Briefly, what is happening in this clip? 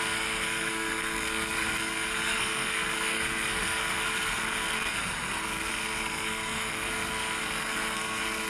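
Personal watercraft (jet ski) engine running steadily at speed.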